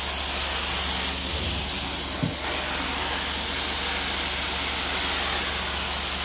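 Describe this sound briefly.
Carpet-cleaning extraction wand spraying hot water into the carpet and vacuuming it back up: a steady rushing hiss over a low, even hum, broken by several brief dips.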